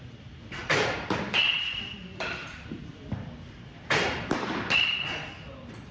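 Baseballs hitting a catcher's glove and gear during a catching drill: two clusters of sharp impacts about three seconds apart, each followed by a short high ringing ping.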